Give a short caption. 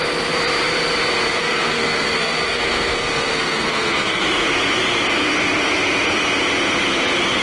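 A small camera drone's electric motors and propellers humming steadily, heard through the drone's own microphone.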